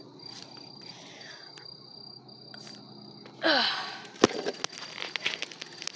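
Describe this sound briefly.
Insects trilling: a steady high-pitched trill, broken by short gaps.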